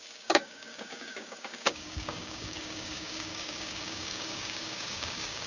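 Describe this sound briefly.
King George whiting and herring fillets sizzling in butter on a flat-top barbecue hotplate.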